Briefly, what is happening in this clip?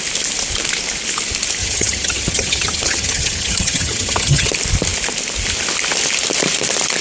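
Rain falling.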